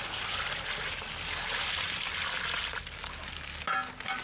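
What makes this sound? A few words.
water pouring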